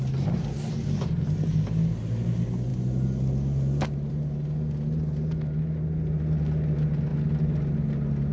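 Engine of an off-road 4x4 running steadily at low speed, heard from inside the cabin on a rough dirt track. A single sharp knock comes about three and a half seconds in.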